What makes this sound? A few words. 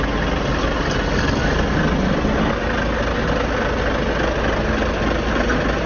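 truck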